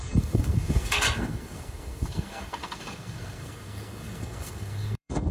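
A vehicle engine running at idle, a low steady rumble. It breaks off briefly a little after five seconds in.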